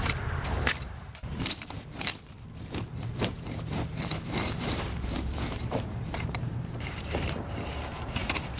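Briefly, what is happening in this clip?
Swoe hoe blade scraping and scuffing through dry, crusted soil and small weeds in quick irregular strokes.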